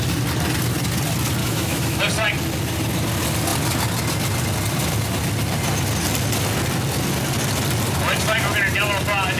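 Several dirt-track modified race cars running their V8 engines hard together through a turn, a steady, loud, low engine drone.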